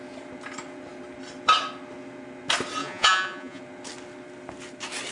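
Sharp metallic clanks and clinks of steel being handled, each with a short ring. The loudest come about one and a half and two and a half seconds in, with smaller knocks after, over a steady low hum.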